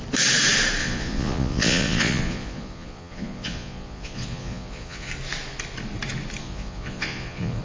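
Handling sounds from a Makita 9032 belt file sander as a narrow sanding belt is fitted onto its arm. Two sharp clicks come about a second and a half apart, each followed by a short rustle, then light ticks and taps from the hands on the tool.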